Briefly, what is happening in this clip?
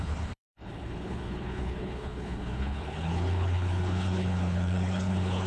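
Off-road 4x4 engine revving hard under load as the vehicle climbs out of a muddy creek. It holds high revs.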